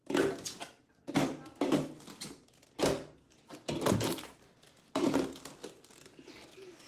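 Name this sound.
plastic cups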